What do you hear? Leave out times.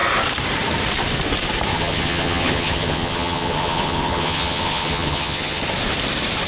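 Outdoor ambience.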